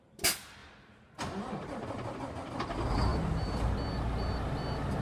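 A sharp knock, then a 2012 International ProStar's diesel engine cranking on the starter from about one and a half seconds in. It catches about three seconds in and settles into a steady idle. Five short high beeps sound as it catches.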